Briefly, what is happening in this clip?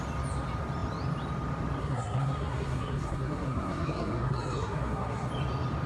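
Small birds chirping in many short, quick calls scattered throughout, over a steady low rumble and a thin, steady high tone.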